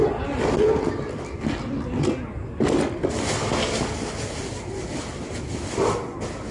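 Scattered light knocks and rustles, with a sharp click about half a second in and a louder rustle about two and a half seconds in, followed by a faint steady hiss.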